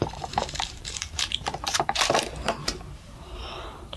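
Close-miked sounds of a child drinking and chewing konjac bubble tea: a quick run of small, crisp clicks and crackles, easing off near the end.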